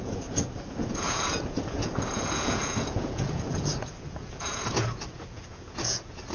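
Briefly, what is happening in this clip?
Sailboat sheet winch being worked as a sail is sheeted in during a tack, its pawls clicking in quick runs as the line is hauled around the drum.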